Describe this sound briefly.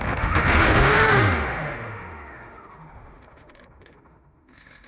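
Electric motor and propeller of an E-flite Turbo Timber RC plane with wind rushing past on a low approach.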